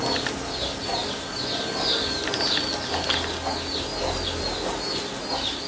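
A bird chirping faintly in the background: a run of short, high, falling chirps, about two or three a second, over quiet room tone.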